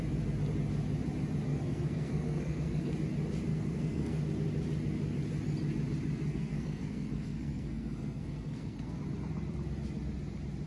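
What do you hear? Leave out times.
Red GMC single-cab pickup's engine running through its dual exhaust as the truck pulls out and drives off slowly.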